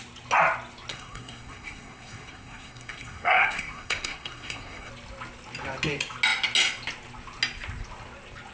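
Spoons and forks clinking and scraping against plates during a meal, with a cluster of sharp clinks about five and a half to six and a half seconds in.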